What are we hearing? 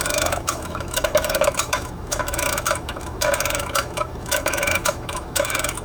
Sound effects > Objects / House appliances
CLOCKMech-Blue Snowball Microphone, MCU Windup, Wind Nicholas Judy TDC
A wind-up alarm clock winding.
Blue-brand, Blue-Snowball, alarm, wind, wind-up, clock